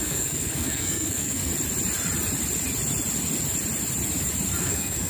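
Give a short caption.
Outdoor riverbank ambience: a steady low rumble with a thin steady high whine, and short faint bird calls scattered throughout.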